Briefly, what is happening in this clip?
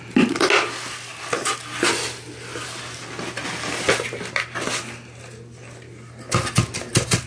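Dry rice being tipped out of clear plastic containers onto a carpet.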